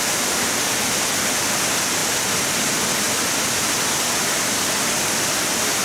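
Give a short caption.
Steady rushing of flowing water, a loud even noise with no breaks.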